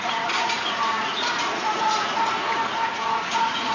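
Outdoor street-market bustle: scattered knocks and clatter from stalls being set up, over a thin, steady tune-like tone that steps between a few pitches in the background.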